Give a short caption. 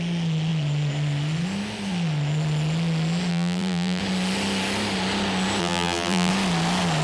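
Turbocharged diesel engine of a Case IH limited pro stock pulling tractor running flat out under load through a pull, its pitch dipping and wavering as the sled bogs it, with a high turbo whine above.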